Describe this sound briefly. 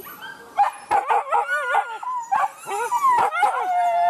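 Wild boar hunting dogs yelping and whining.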